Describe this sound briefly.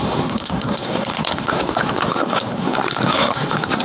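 Clear plastic bag of pre-cooked pasta crinkling as it is handled and its top is pulled open.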